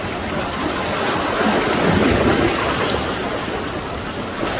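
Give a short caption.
Surf from a rough sea breaking on a sandy beach and washing up the shore.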